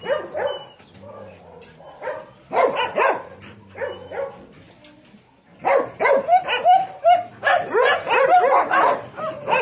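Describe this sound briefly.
Dogs barking and yipping at play.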